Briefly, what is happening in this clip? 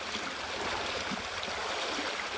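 Water rushing steadily through a beaver dam, with a few splashes or knocks scattered through it.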